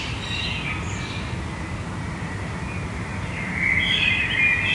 Stadtwald, Essen, Deutschland - essen, amselstrasse, early morning bird scape
Frühmorgens auf einem Balkon. Die Klänge der erwachenden Vögel und im Hintergrund der Klang der naheliegenden Autobahn. Ausschnitt einer längeren Aufnahme freundlicherweise für das Projekt Stadtklang//:: Hörorte zur Verfügung gestellt von Hendrik K.G. Sigl
On a balcony of a private house in the early morning. The sounds oof the awakening birds and the traffic from the nearby highway.
Projekt - Stadtklang//: Hörorte - topographic field recordings and social ambiences